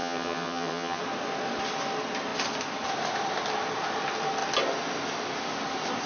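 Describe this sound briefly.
Steady rushing noise of commercial kitchen equipment.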